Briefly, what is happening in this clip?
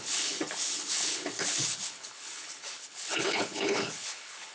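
Hand tools and the old hammer being handled at a workbench.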